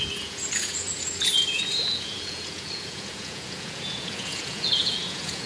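Small birds chirping, several short high calls now and then, over a faint steady outdoor hiss.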